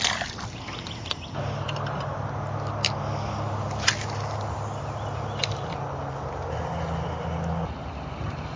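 Electric bow-mounted trolling motor running steadily with a low hum and water wash, starting about one and a half seconds in and stopping near the end, with a few sharp clicks over it. A short burst of noise comes just at the start.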